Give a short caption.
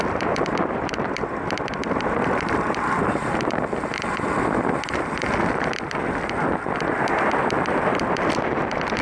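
Road bicycle riding at speed: wind rushing over the bike-mounted camera's microphone with tyre and road noise, broken by frequent irregular clicks and knocks over cracked asphalt.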